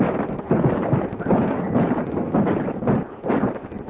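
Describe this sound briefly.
Repeated revolver and rifle gunshots over wordless shouting and yelling voices, in a battle scene on an early-1930s film soundtrack.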